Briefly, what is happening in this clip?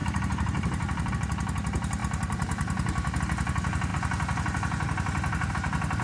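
Single-cylinder diesel engine of a two-wheel walking tractor running steadily under load while dry-tilling a field.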